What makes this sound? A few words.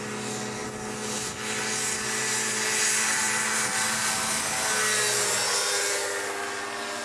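microlight aircraft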